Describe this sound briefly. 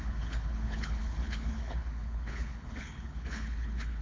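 BNSF diesel locomotives rolling past with a steady, loud low rumble, broken by scattered sharp metallic clicks and clanks from the moving train.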